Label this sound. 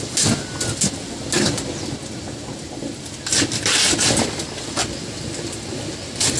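vegetable cutting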